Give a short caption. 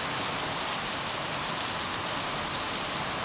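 Heavy tropical downpour: a steady hiss of dense rain falling on a wet paved street.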